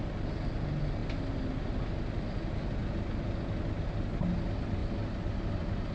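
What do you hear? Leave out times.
Steady low rumble of a road vehicle in motion, heard from inside its cabin: engine and tyre noise in traffic.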